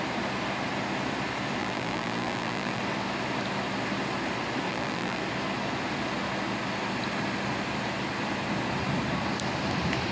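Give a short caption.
Heavy rain falling steadily, an even hiss with a low steady hum beneath it and no thunder.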